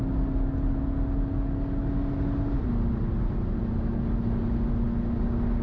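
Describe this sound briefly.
Car driving at motorway speed: steady road and tyre rumble under an engine hum that climbs slowly in pitch as the car accelerates.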